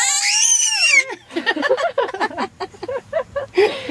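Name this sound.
baby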